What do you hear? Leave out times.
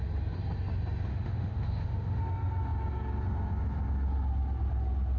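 Empty coal train of hopper cars rolling past.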